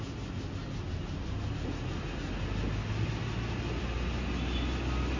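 Body filler on a pickup's cab being sanded by hand, a steady rubbing. A low vehicle rumble builds from about halfway through.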